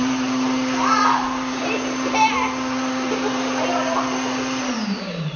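Electric hand dryer running at full speed with a steady motor hum and a high whine, then winding down and stopping about five seconds in.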